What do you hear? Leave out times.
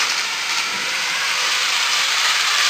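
Lego 9V train motors whirring and plastic wheels clicking along the track as two trains circle.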